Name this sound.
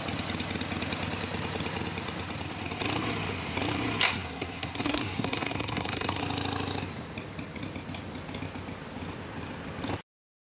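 motorcycle engine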